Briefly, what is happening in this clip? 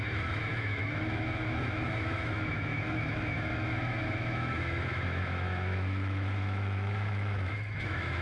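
Dirt-track sportsman modified's GM 602 crate V8 engine racing, heard from inside the cockpit.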